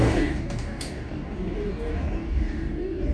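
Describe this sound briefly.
A folded paper slip being opened by hand, with faint crinkles, over a steady low rumble.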